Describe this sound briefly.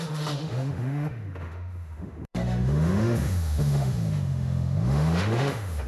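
Can-Am Maverick X3 side-by-side's turbocharged three-cylinder engine revving in several bursts of throttle, its pitch rising and falling, as it drives up to a wheelie ramp.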